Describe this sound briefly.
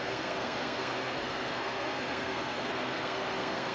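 Loud, steady whooshing machinery noise of a truck service shop, with a faint steady hum in it and no change in level.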